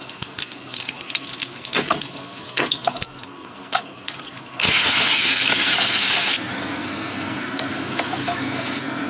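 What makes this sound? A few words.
frying food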